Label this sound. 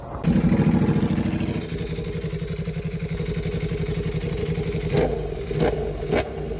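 motorcycle engine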